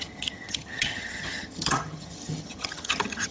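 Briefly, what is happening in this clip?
Plastic pens being picked up and handled on a desk: a scattered run of sharp clicks and taps.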